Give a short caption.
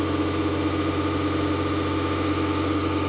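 EVO 360 Softline automatic car wash running its high-pressure spray bar onto the car: a steady pump drone with a hiss of spraying water, heard through the car's glass.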